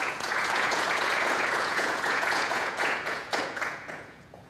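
A small audience applauding, dying away about four seconds in.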